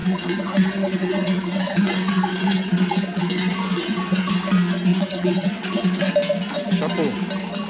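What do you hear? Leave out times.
Many bells on a walking flock of sheep and goats clanging together without pause, a steady jangle of many different pitches.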